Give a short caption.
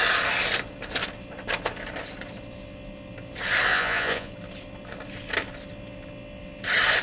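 Thin blade of a TRM knife slicing through catalog paper in about four separate strokes, each a dry swish of cut paper, as a sharpness test. Paper rustles as the sheet is handled between cuts.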